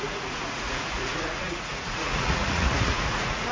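Hurricane wind and rain: a steady rushing hiss, with gusts buffeting the microphone and growing louder from about two seconds in.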